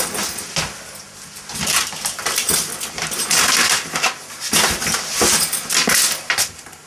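Rustling and knocking of a fabric backpack being packed and objects on a desk being grabbed, in irregular bursts, loudest about three and a half seconds in and again about six seconds in.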